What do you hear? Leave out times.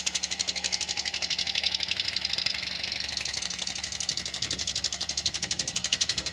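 An engine running steadily with a fast, even pulse and some hiss, and a few dull thumps along the way.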